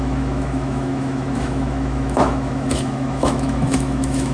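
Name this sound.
kitchen knife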